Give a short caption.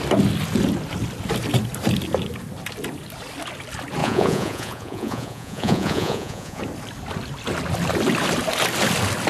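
Water splashing irregularly as a hooked striped marlin thrashes at the surface beside the boat's hull while its leader is grabbed, with wind buffeting the microphone.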